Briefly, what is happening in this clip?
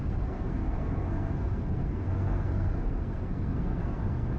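Motorcycle running at a steady pace on the road, its engine and the road noise making a constant low rumble.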